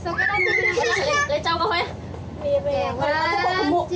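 High-pitched voices of women and small children chattering and calling out over each other, with a drawn-out rising call near the end.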